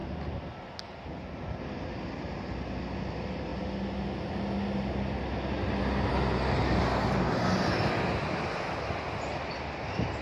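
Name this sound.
engine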